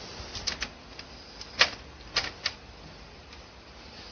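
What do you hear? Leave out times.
Brown colored pencil scratching on drawing paper in short strokes.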